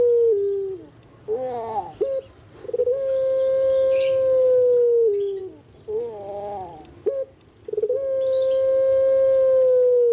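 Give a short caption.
Barbary dove (puter pelung, Streptopelia risoria) cooing.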